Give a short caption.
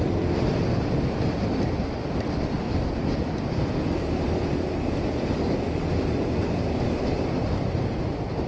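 Motorcycle engine running steadily at highway cruising speed, with a constant rush of wind and road noise over it. The engine's hum rises and falls slightly now and then.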